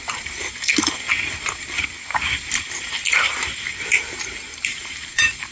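Mukbang eating sounds: a lime squeezed over a bowl of broth, a few sharp clicks and knocks as a wooden spoon stirs the ceramic bowl, and a slurp of spicy broth near the end.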